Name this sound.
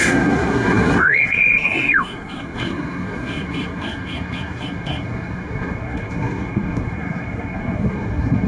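tractor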